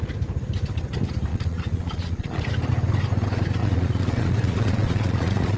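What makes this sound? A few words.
motorcycle engine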